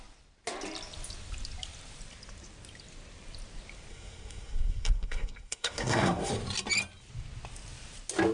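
Brine dripping and splashing back into a pot as raw chickens are lifted out of it, among a few sharp knocks.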